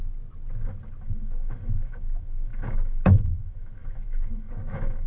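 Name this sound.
kayak paddle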